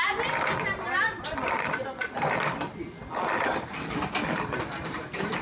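Children talking and calling out as they play, the voices fairly quiet and somewhat distant, with no clear words.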